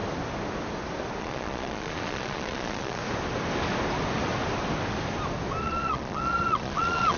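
Ocean surf washing against a rocky coast, a steady rush of waves with some wind. From about two-thirds of the way in, a series of short high-pitched notes repeats about twice a second over it.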